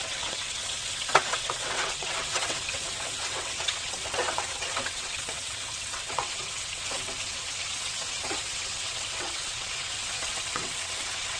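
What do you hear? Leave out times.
Mud crabs sizzling as they are scraped from a metal tray into a hot aluminium wok of oil. Shells clatter and a wooden spatula knocks against the tray.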